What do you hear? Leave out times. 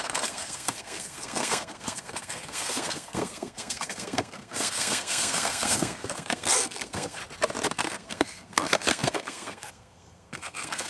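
Cardboard shipping box being torn open by hand, with repeated ripping, scraping and rustling of cardboard as the inner carton is pulled out.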